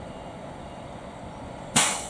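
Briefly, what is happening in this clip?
Class 390 Pendolino electric train standing with its equipment running steadily.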